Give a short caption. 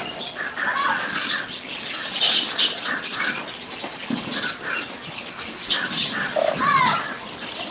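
4B graphite pencil scratching on paper in short strokes.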